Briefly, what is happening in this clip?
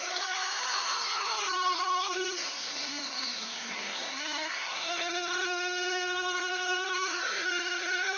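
Pro-Quip 900 W trim router running at full speed and cutting a groove into a plywood door panel, giving a high, steady whine.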